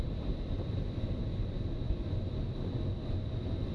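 Steady rush of air over an engineless glider in flight, heard from inside the cockpit, with a thin steady high-pitched tone over it.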